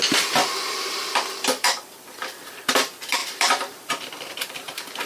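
The sheet-metal body and parts of a 1936 General Electric model 600 toaster clattering as it is handled and taken apart with a screwdriver: irregular sharp metal clicks and knocks, several close together near the start.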